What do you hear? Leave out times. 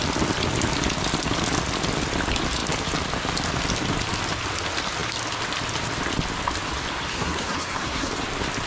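Heavy rain pouring steadily, with many scattered drips and splashes ticking through the hiss.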